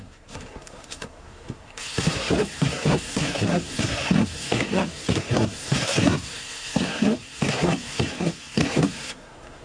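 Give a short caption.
Cordless drill boring a series of holes through the thin plastic wall of a 32-gallon trash can, perforating it for use as a sump pit liner.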